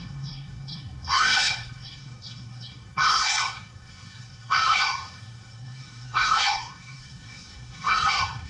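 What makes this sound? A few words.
animal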